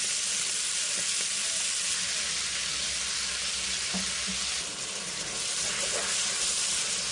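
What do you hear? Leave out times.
Sliced duck meat sizzling steadily as it stir-fries in a stainless steel pan, with scattered taps and scrapes of a wooden spatula stirring it.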